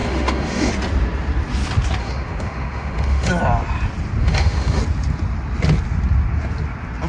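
Scuffing and scattered knocks as a person squeezes on his back into a stripped car's footwell under the dashboard, his body and clothes against the bare floor and dash, over a steady low rumble on the phone microphone. A strained vocal sound comes about halfway, and a single word near the end.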